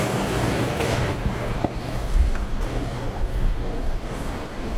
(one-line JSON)
{"title": "Orlando Airport, Florida, Security, Machinery", "date": "2010-06-10 23:25:00", "description": "Orlando Airport, Florida, Going through security and waiting at terminal. Machinery, Institutional design. Field", "latitude": "28.44", "longitude": "-81.32", "altitude": "25", "timezone": "America/New_York"}